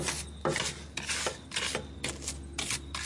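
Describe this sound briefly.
Water running.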